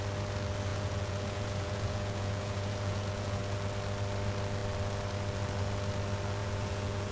Umeå, Sörfors-kraftstation. Electricity in the rain.
Rain on the power station units